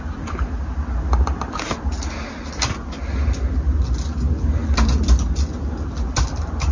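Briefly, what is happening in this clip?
Typing on a computer keyboard: irregular keystroke clicks.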